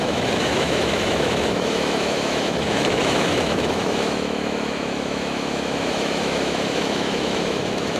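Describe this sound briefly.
KTM 620 LC4 single-cylinder four-stroke engine running at a steady cruising speed under way, with wind rushing over the microphone.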